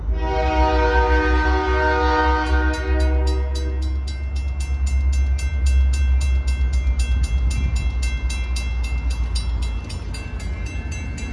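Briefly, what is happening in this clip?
Diesel locomotive air horn sounding four long blasts for a grade crossing.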